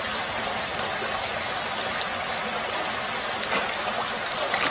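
Steady hissing rush of shallow stream water.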